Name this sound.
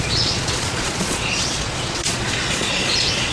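campfire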